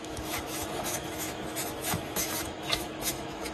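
Pokémon trading cards sliding against one another as a freshly opened booster stack is handled and flipped through: faint soft swishes and light clicks.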